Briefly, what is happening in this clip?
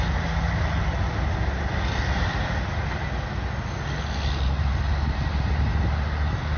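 Steady rumble of semi-truck diesel engines and tyres on the highway, growing louder as a cab-over semi approaches and passes. As it passes.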